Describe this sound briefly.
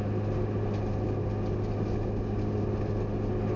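Rally car's engine droning at steady, unchanging revs, heard from inside the cabin, over a constant rush of tyre and road noise on the snow-covered road.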